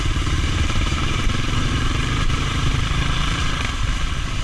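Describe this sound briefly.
KTM enduro motorcycle engine running as the bike is ridden along a rough trail, with a steady low rumble and a few sharp knocks and clatter from the bike going over the ground.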